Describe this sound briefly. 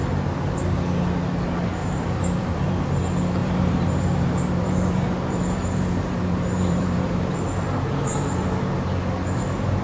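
Outdoor ambience of insects chirping.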